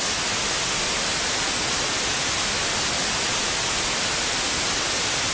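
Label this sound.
static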